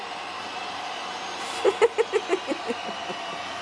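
A person laughing in a quick run of short bursts about two seconds in, over a steady, even rushing noise.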